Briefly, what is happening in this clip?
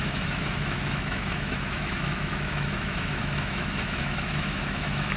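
Steady low mechanical hum, like an idling engine, running unchanged throughout.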